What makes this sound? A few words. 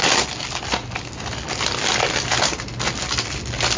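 plastic wrap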